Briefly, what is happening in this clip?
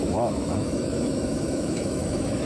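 Ferro rod struck several times with a knife sharpener, short sharp scrapes throwing sparks.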